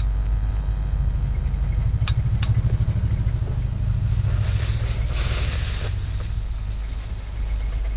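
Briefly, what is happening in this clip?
Hose-fed steam iron in use on fabric.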